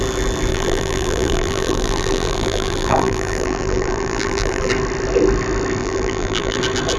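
Danionella cerebrum, a tiny translucent fish, making its sound calls: a few short trains of rapid sharp clicks, the longest near the end, over a steady low hum. The pulses come from its drumming cartilage, specialised rib and fatigue-resistant muscle.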